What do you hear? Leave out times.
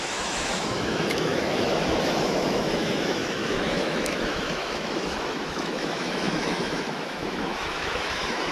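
Small sea waves washing and breaking on the shore.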